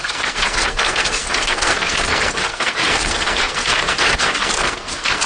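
Irregular rustling, crinkling and scraping of packaging being handled, with no steady rhythm.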